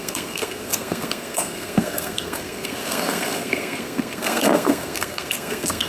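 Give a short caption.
Gum chewing with wet smacks, close to the microphone, over fingernails scratching and picking at a mannequin head's scalp through its hair.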